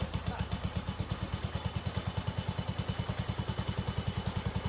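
Wheel Horse C161 garden tractor's Kohler engine running steadily with an even, rapid beat of about a dozen pulses a second, having just caught on choke while fed from a gravity test tank. It runs smoothly after sitting unused for years.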